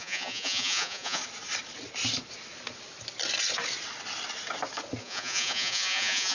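Sheets of paper and card stock handled by hand on a paper trimmer: light, scattered rustles and brushing strokes, the loudest near the end.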